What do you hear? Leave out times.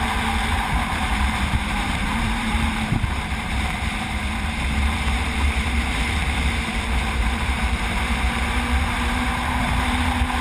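Sport motorcycle engine pulling steadily at road speed, its pitch climbing slowly and stepping several times with gear changes, under a heavy rush of wind.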